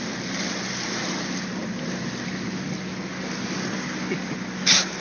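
Wind and water rushing past a sailboat on open sea, a steady hiss with a low steady hum under it. A brief sharp hiss stands out near the end.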